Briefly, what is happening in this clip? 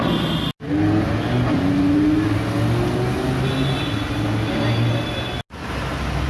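Car engines in three short cut-together clips.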